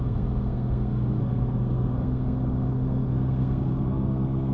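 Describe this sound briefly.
CFMoto Papio XO-1 minibike's single-cylinder engine running at a steady cruising pitch while riding, with a dense low rumble under it.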